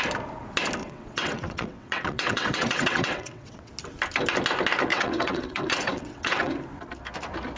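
Hand tools working the upper control arm of an 05 Lincoln Town Car into its mounts: sharp clicks and knocks in quick runs, densest from about one and a half to three seconds in and again around four and a half seconds in.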